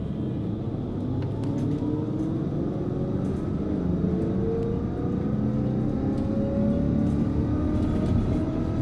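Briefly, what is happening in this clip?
Hess Swisstrolley 3 trolleybus under way.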